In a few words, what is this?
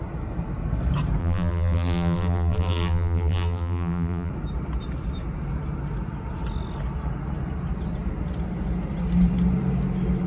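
vehicle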